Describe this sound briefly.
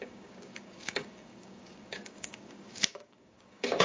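Scissors snipping a strip of hook-and-loop (Velcro) tape, heard as scattered short cuts and clicks at irregular intervals, with a few louder snips.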